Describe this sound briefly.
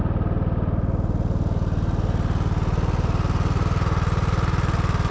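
Single-cylinder engine of a Grillo Climber 7.13 ride-on mower running steadily with the machine standing, a rapid even thudding pulse.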